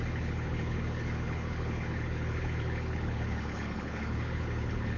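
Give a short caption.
Kubota compact tractor's diesel engine running steadily while it drives the backhoe attachment's PTO hydraulic pump. Its note dips briefly a few times as the backhoe boom is worked.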